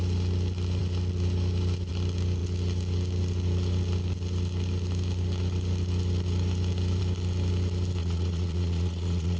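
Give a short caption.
Continuous flux-cored arc welding with Lincoln NR-305 5/64-inch self-shielded wire at about 28.8 volts: a steady, unbroken crackle and sizzle of the arc over a constant low hum.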